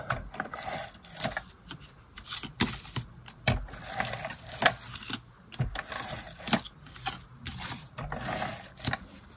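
A refillable adhesive tape runner laying glue on a paper tag in short strokes: faint, with scattered clicks and brief scratchy runs.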